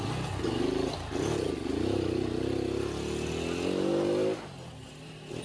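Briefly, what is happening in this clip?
Motorcycle engine pulling under throttle.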